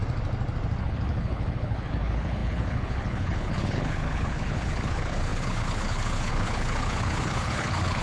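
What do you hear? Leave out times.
Diesel tour buses running close by as they pull away and drive past, with blasts of a multi-note telolet air horn. The sound is in three sections, each broken off by a brief dead silence.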